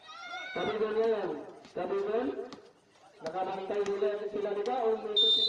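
A loud voice calling out in drawn-out phrases with short breaks. Near the end, a short, shrill referee's whistle blast sounds over it.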